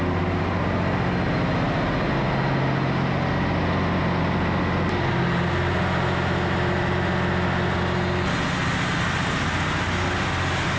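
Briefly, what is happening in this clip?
Engine-room machinery of a commercial fishing boat running with a loud, steady drone and low hum.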